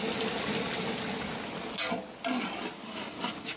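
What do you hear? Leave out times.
Large pot of chicken gravy boiling with a steady bubbling rush.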